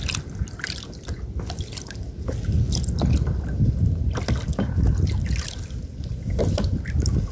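Wind noise on the microphone, with water lapping against a plastic kayak's hull and scattered small clicks and knocks.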